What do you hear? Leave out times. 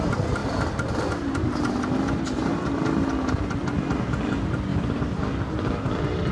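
Outdoor background ambience: indistinct voices of people around, over a steady low rumble.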